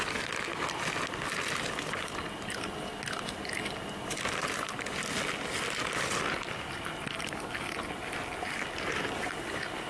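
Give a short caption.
Cats at a pile of freshly caught small fish.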